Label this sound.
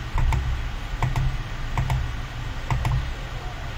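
computer mouse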